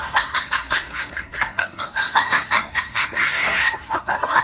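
Clucking like hens: a fast, busy run of many short clucks and squawks in quick succession.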